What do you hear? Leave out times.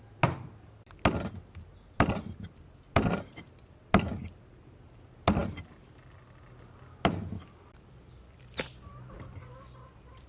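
Cleaver chopping raw pork into chunks on a chopping board.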